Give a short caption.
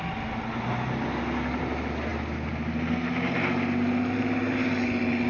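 Cummins turbo diesel engine of the TIV2 tornado intercept vehicle running under way, freshly overhauled with a new turbocharger.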